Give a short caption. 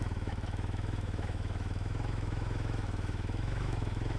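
Motorcycle engine running steadily while riding off-road.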